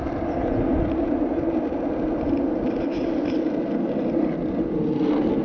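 Steady rolling hum of wheels moving along an asphalt road, with low rumble from wind on the microphone.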